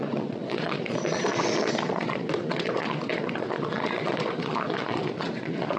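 Soaked Purbasari white bar soap being squeezed and mashed by hand in a basin of lather, giving a dense, irregular run of wet squelches and crackling foam.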